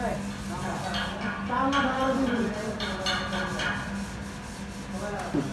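Hydraulic car parking lift with an SUV on its steel platform in operation: a steady low hum runs under intermittent gliding squeaks and rubbing, and one squeak falls in pitch near the end.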